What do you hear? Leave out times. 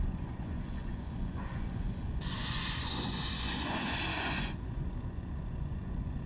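Snowboards sliding down a plastic brush-mat ramp.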